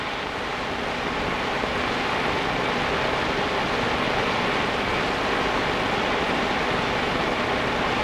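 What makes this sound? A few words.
noise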